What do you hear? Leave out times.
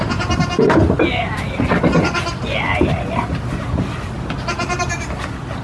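Goats bleating several times.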